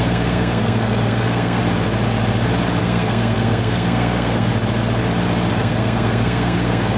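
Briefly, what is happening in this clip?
Electric arc welding on a tractor roller.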